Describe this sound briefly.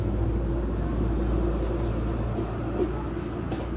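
Steady background street noise.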